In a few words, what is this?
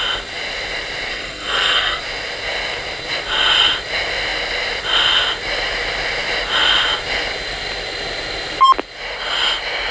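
breathing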